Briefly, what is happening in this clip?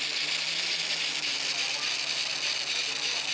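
Homemade model three-cylinder engine running, its crankshaft and connecting rods making a fast, continuous clattering rattle.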